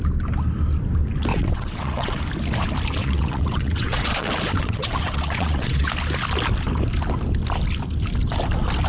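A hooked mackerel splashing and thrashing at the surface beside a kayak as it is brought alongside and grabbed by hand, with water slapping the hull. The splashing is heaviest about four to five seconds in, over a steady low rumble of wind on the microphone.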